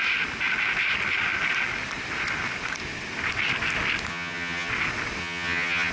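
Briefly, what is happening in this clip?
Surf hissing on a sandy beach.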